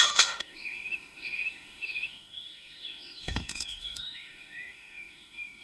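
Small plastic toy parts clicking and clattering as a toy trailer's drawbar is hooked onto a toy power tiller's hitch, with a second cluster of clicks about three and a half seconds in as the hitch pin is pushed in. Small birds chirp throughout.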